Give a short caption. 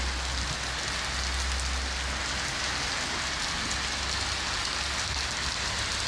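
Steady rain falling on wet pavement and cars, an even hiss with a low steady rumble underneath.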